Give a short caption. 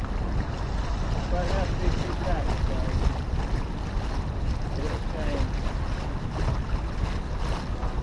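Steady wind buffeting the microphone and water rushing along the hull of a T-10 sailboat moving under sail, with faint voices now and then.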